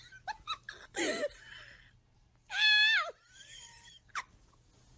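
A person giggling and laughing, with short high voice sounds and one loud, high-pitched shriek about three seconds in.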